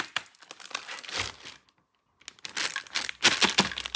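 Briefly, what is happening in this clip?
Packaging crinkling and rustling by hand in irregular bursts, between short clicks and knocks of handled parts, as a toy playset is unboxed.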